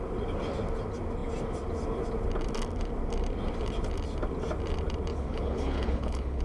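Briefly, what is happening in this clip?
Road and engine noise of a moving car heard inside its cabin: a steady low rumble with occasional light clicks.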